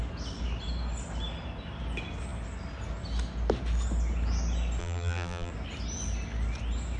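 Birds chirping and twittering throughout, over a low, fluctuating rumble of wind on the microphone. A single sharp click about three and a half seconds in.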